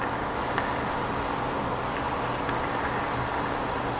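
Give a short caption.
eGo passthrough e-cigarette firing its cartomizer during two drags, giving a thin high-pitched whine.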